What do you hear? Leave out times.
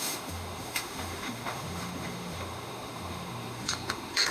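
Hot fruit sauce poured from a metal pot onto a pudding in a glass baking dish and spread with a spatula: quiet pouring and scraping, broken by a few sharp clinks of metal on pot and glass.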